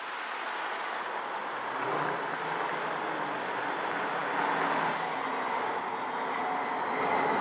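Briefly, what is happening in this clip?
Road traffic passing with tyre noise, getting louder as cars and a QLine streetcar approach.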